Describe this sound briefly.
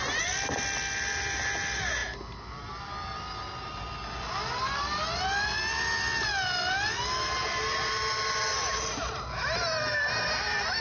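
Despe RC hydraulic excavator working: the whine of its electric hydraulic pump rises and falls in pitch as the boom and bucket move under load.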